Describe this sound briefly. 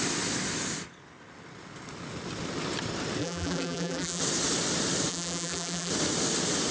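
Hot-air balloon's propane burner firing in long blasts, heard from the basket.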